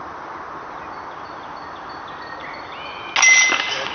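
Disc golf putt striking the chains of a metal chain basket about three seconds in: a sudden jangling crash with high ringing that fades, the disc caught in the chains and dropping in for a made putt.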